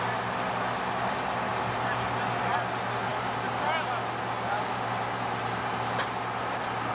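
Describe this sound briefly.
Fire engine running steadily, pumping water to hose lines.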